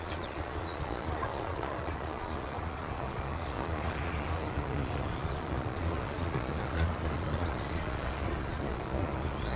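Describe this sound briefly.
Distant steam locomotive working, heard as a steady low rumble, with a few short bird chirps over it.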